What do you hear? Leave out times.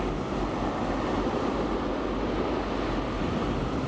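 High-pressure hot-water spray from a pressure washer wand blasting a rubber golf cart tire and wet concrete.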